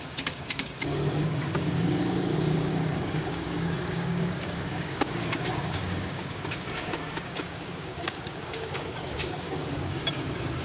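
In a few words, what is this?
motor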